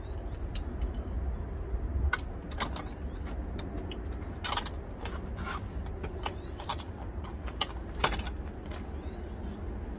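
Thule Hullavator Pro kayak carrier being unpinned and lifted out of its roof-rack bracket: scattered clicks and knocks of its metal and plastic parts, over a steady low outdoor rumble. A small bird chirps a few times.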